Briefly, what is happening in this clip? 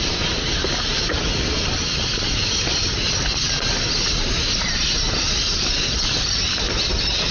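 Bushland ambience.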